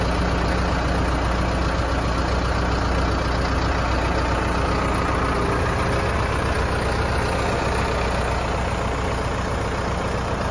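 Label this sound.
backhoe loader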